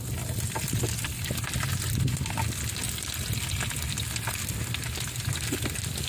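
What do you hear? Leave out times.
Raw pork sausages frying in melted butter in a hot pan.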